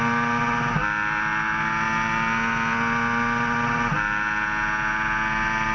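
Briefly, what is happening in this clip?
Sport motorcycle engine under hard acceleration through the gears.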